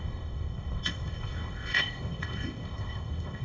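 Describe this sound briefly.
Knife and plastic serving spoon clicking and tapping against a ceramic baking dish while cutting through a meatloaf.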